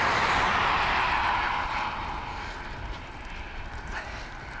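A motor vehicle passing on the adjacent dual carriageway: a rush of tyre and road noise that is loudest at the start and fades away over about three seconds. Under it is the steady low rumble of wind on the microphone as the bike rides along.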